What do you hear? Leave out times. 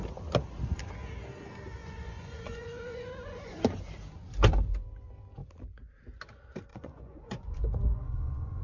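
Lincoln Navigator's door and cabin sounds: a few sharp clicks.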